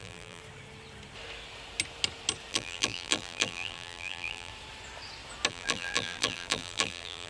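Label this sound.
hammer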